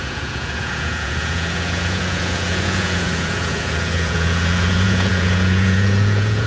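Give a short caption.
4x4 engines revving in soft desert sand, the pitch rising and falling with the throttle.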